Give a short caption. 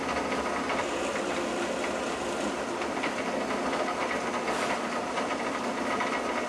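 Drill press running steadily while a 17/64 brad point bit bores holes about 3/8 inch deep in a 3/4-inch wooden dowel.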